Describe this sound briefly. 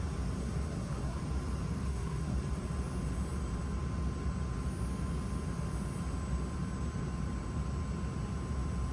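Steady cabin noise inside an Embraer E175 regional jet on final approach: a loud, even low rumble of airflow and engines, with a faint steady whine above it.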